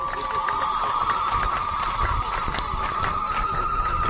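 Ululation from the crowd: one high, warbling trill held for about five seconds and rising slightly in pitch, over scattered clapping and cheering.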